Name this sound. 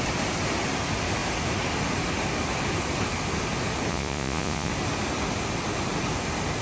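river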